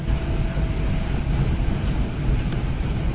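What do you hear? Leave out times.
Bus driving along a guided busway: a steady low rumble of engine and tyres, with a few faint clicks.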